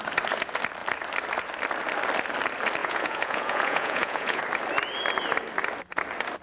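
An audience applauding, with a few high whistles on top.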